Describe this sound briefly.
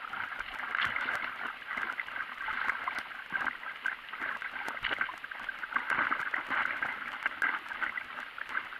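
Water splashing and gurgling as an inflatable stand-up paddleboard is paddled along a river: a continuous wash of small splashes and drips with frequent short, irregular clicks.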